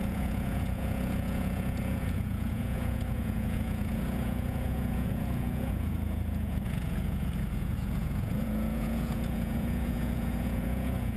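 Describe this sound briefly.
ATV engine running continuously under load while riding a muddy trail, its pitch rising and falling a little with the throttle, over steady wind and trail noise.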